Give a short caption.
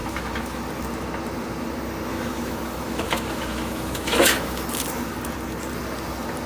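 JCB 3DX backhoe loader's diesel engine running steadily under load as the backhoe digs and loads, with several sharp knocks and clatters of stone and gravel against the steel bucket and the tipper's body.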